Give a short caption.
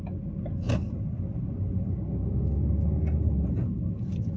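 Car driving, heard from inside the cabin.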